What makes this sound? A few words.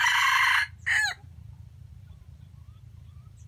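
rooster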